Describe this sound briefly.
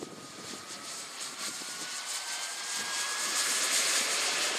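Turbine engine of a Tornado RC model jet whining in flight.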